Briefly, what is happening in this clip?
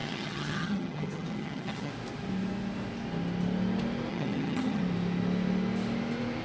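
Toyota Mirai fuel-cell car's electric drive and tyres running on the rollers of a chassis test stand.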